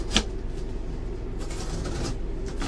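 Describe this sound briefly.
A large cardboard box being handled and opened: cardboard scraping and rustling in a few spells, with a couple of sharp knocks, over a steady low hum.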